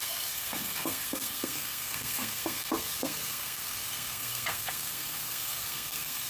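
Chopped garlic and onion sizzling in hot cooking oil in a stainless steel pot, with a steady hiss. A wooden spatula stirs and knocks against the pot several times in the first half.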